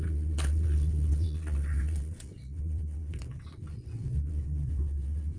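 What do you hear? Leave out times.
A steady low rumble with a few sharp crinkles and clicks of plastic shrink-wrap on a vinyl record sleeve.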